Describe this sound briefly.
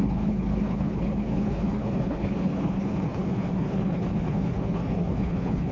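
A Solaris Urbino 18 III articulated city bus's DAF PR228 six-cylinder diesel engine running steadily while the bus drives, heard from inside the passenger cabin as a low, even hum with road rumble.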